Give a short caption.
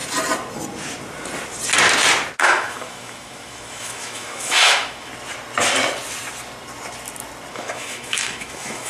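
Hand work on wood: short separate bursts of scraping and rubbing.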